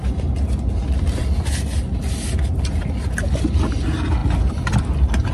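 A man chewing a mouthful of burger, with a few faint mouth clicks and paper rustles, over a steady low vehicle rumble heard inside a truck cab.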